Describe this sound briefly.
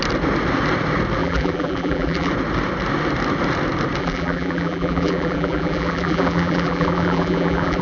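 Motorcycle riding at highway speed: a steady rush of wind and road noise with the engine underneath.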